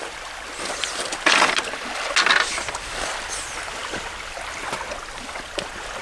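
Armful of dry driftwood sticks thrown down onto a pile on sand: two short clattering knocks about a second apart, the second louder, over a faint steady hiss of wind and surf.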